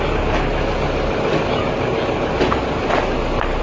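Steady street and vehicle noise, a low rumble under an even hiss, with a few sharp clicks near the end.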